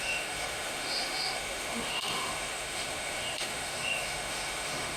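Two sharp clicks about a second and a half apart from the push button of a DIY 18650 power bank case, pressed to switch on its flashlight, which stays off. Under them a steady background of insects trilling, with a few short chirps.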